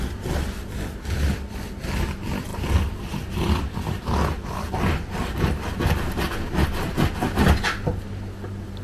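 Close-up chewing of a flaky croissant: crisp crunching and rasping in quick, irregular strokes, which cuts off abruptly near the end.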